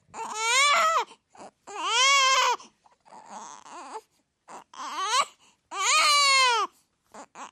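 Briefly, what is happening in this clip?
Baby crying hard.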